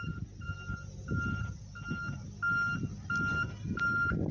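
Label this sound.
reversing alarm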